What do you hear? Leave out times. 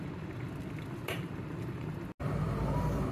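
Glass electric kettle heating water: a steady low rumble and hiss of water coming up to the boil.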